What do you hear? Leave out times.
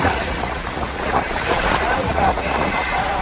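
Steady road noise of a motorcycle ride: wind buffeting the microphone over the rumble of the engine and tyres, with no change in pace.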